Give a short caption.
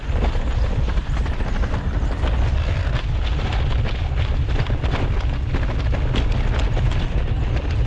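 Mountain bike riding along a dirt trail: wind buffeting a GoPro Hero 11's microphone as a heavy, steady rumble, over tyre noise and a constant stream of clicks and rattles from the bike on the rough ground.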